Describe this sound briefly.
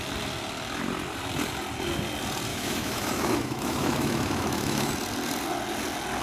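Steady outdoor engine drone with a rushing noise, which cuts in and cuts off abruptly.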